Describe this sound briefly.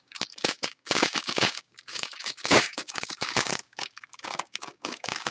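Foil wrappers of Score football trading card packs crinkling and tearing as the packs are ripped open by hand. A dense run of crackling with a few short breaks.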